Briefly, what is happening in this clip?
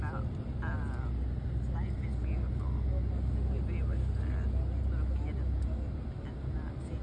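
Steady low rumble of a moving road vehicle heard from inside: engine and tyre noise on the highway.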